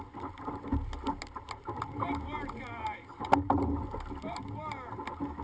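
A dragon boat crew's paddles catching and pulling through the water at about 70 strokes a minute, with steady splashing and a sharp knock about three and a half seconds in.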